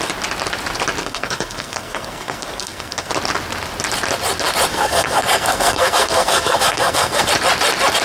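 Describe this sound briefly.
Boots stepping through fallen branches and damp leaf litter on a forest floor.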